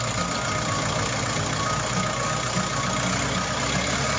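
Tractor's diesel engine running steadily.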